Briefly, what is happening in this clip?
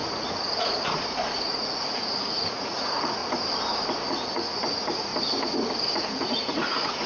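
Steady high-pitched chirring of insects, crickets by their sound, with a few light clicks and taps scattered over it.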